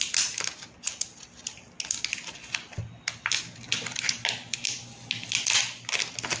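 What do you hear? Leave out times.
Clear plastic protective wrap being peeled off a new smartwatch and crumpled in the hand: irregular crinkling and tearing rustles with small clicks, in bursts separated by short pauses.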